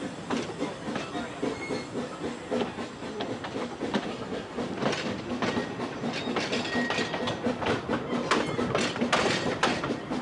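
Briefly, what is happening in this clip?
Narrow-gauge steam locomotive on the move, heard from its footplate: a steady rhythm of exhaust beats and wheels clicking over rail joints, growing louder through the run.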